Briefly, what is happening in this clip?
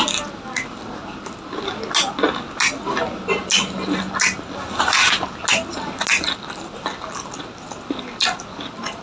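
Close-miked chewing and wet lip smacks of a person eating with the hands, sharp clicks at irregular intervals.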